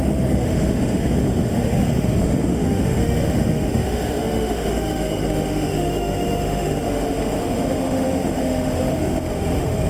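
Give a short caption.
Paramotor engine and propeller running in flight, its pitch shifting as the throttle changes.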